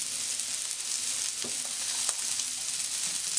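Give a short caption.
Shrimp and potato slices sizzling in oil in a frying pan with a steady hiss, stirred with chopsticks that now and then click and scrape against the pan.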